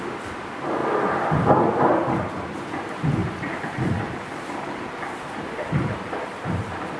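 Live percussion: about six deep drum strikes at uneven intervals over a low rumbling bed, with a louder rumbling swell about one and a half seconds in.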